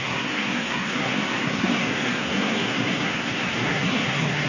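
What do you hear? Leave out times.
Heavy rain pouring steadily onto a flooded paved yard, drops splashing into the standing water.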